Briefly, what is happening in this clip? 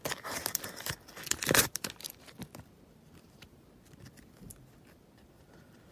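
A Panini sticker packet being torn open by hand.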